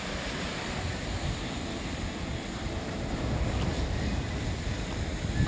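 Ocean surf breaking and washing through shoreline boulders: a steady rushing wash with a low rumble, with wind buffeting the microphone.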